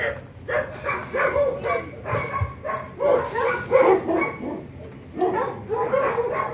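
Dogs barking in short, rapid barks, several a second, with a brief lull about two-thirds of the way through.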